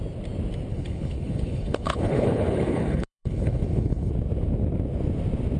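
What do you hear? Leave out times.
Airflow buffeting the microphone of a paraglider pilot's harness-mounted camera in flight: a steady, loud, low rushing noise.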